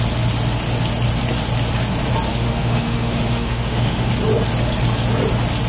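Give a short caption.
Steady sizzling of onion, garlic and chili frying in butter in a large pot, over a low steady hum. A few light knocks of a metal spoon against the pan as cooked chicken is scooped in.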